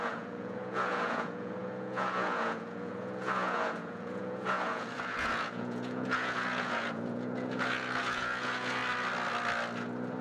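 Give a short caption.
Timberwolf TW S426TDHB green waste shredder running while brush and branches are fed in: its hammers crunch and crack through the material over a steady engine note. The note wavers under the load.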